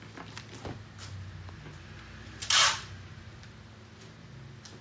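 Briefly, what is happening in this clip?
IV cannula packets being handled in their cardboard box: a scatter of brief rustles and clicks of paper-and-plastic packaging.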